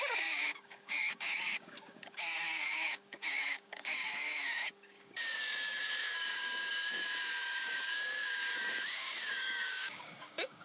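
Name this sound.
cordless drill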